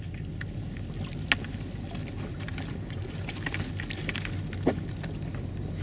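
Boat motor running steadily, a low even hum, with water noise and a few short light knocks.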